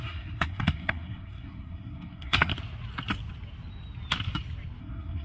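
Sharp knocks of tape-wrapped rattan swords striking shields and armour in armoured sword combat, coming in quick clusters: a loud blow right at the start, three more within the next second, then a few more around the middle and near the end.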